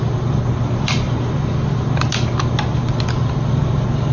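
Steady low hum of a room air conditioner, with a few light clicks and crinkles as a bun is handled in its clear plastic cup liner and bitten into.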